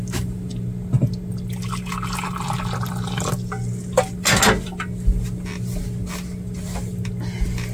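Hot water poured from a stovetop kettle into a ceramic bowl, splashing for about two and a half seconds. About four and a half seconds in comes a loud clank as the kettle is set back down on the stove, then a few light knocks, over a steady low hum.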